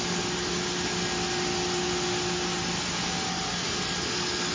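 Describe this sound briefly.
Large polyethylene pipe extrusion line running: a steady hum of motors and pumps under a constant hiss, with a few steady tones through it.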